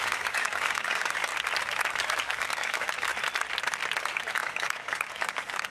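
A large crowd applauding, dense clapping that thins out toward the end.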